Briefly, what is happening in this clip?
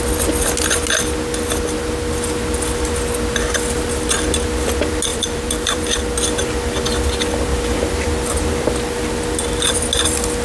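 A metal spoon handle poking and scraping through gritty, gravelly potting mix, clicking against the grit and the small pot as the mix is settled around a repotted succulent.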